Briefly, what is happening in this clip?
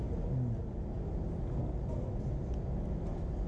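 A steady low rumble.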